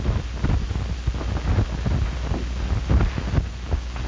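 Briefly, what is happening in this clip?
Steady low hum and hiss of an old, worn film soundtrack, with irregular crackles and knocks running through it.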